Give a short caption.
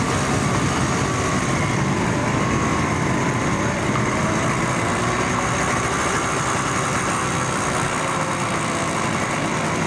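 Motorcycle engines in a slow-moving group of bikes, heard from a riding motorcycle, over steady road noise. The engine pitch rises and falls as the bikes speed up and slow down.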